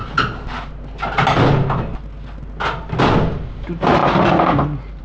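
Metal toolbox drawers sliding and shutting with a bump, three times, the loudest about two and a half seconds in.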